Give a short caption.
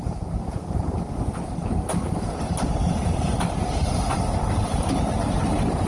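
Diesel freight locomotive passing close by.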